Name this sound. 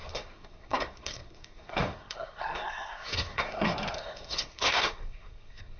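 chicken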